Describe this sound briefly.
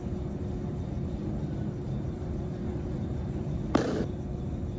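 Pitched baseballs popping into a catcher's mitt.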